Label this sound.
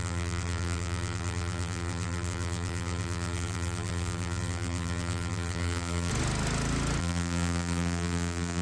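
snowblower engine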